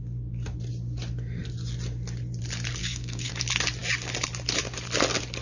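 Foil wrapper of a Magic: The Gathering set booster pack being torn open and crinkled, with dense crackling and small clicks that build up about two seconds in, over a faint steady hum.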